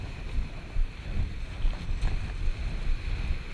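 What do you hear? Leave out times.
Wind buffeting the microphone in an uneven low rumble over a steady hiss of cross-country skis gliding downhill on groomed snow.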